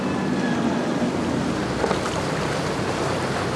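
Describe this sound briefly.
Outboard boat engines droning over a steady rush of breaking waves, with wind buffeting the microphone.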